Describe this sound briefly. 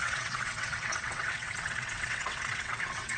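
Fish frying in hot oil in a shallow pan: a steady sizzle with scattered small pops and crackles.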